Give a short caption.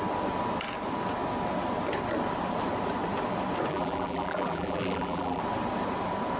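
Scattered light clicks and knocks of hands handling parts in a car's engine bay, about seven in all.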